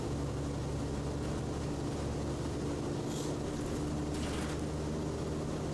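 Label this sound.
bus engine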